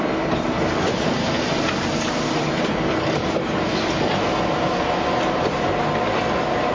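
Heavy machinery running steadily with a constant din and a low hum, with gravel rattling as a wheel loader tips it into a steel skip hopper.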